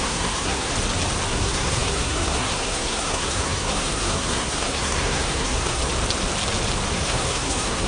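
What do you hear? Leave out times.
Steady rain falling on a wet street, a dense even patter.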